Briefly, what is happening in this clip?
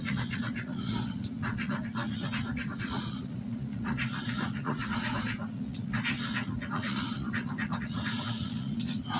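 A coin scraping the coating off a scratch-off lottery ticket on a hard tabletop: faint rasping strokes in short runs with pauses between them, over a steady low hum.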